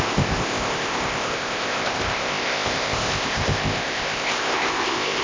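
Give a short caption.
Ocean surf breaking on a sandy beach.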